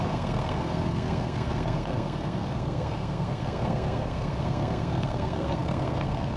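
Beech 18's twin radial engines idling on the ground, heard from inside the cockpit as a loud, steady rumbling drone.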